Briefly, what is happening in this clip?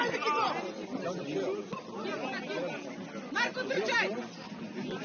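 Voices calling out across an open football pitch during play, two bursts of shouting.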